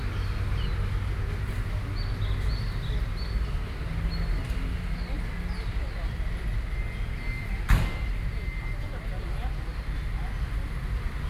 大直里, Taipei City - small Park
Traffic Sound, Birdsong, Community-based small park, Sunny weather
Please turn up the volume
Binaural recordings, Zoom H4n+ Soundman OKM II